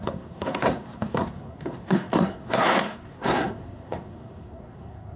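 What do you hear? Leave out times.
Spring-loaded folding motorcycle footpegs and their metal mounting brackets clicking and clacking as they are handled and set down on a steel workbench: a run of sharp, uneven knocks, with a short lull before a last cluster of clacks.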